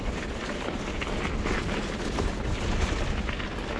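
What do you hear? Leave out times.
Wind buffeting the microphone of a camera on a mountain bike riding down a gravel road, a constant low rumble, with frequent sharp clicks and rattles from the tyres on loose stones and the bike shaking over the surface.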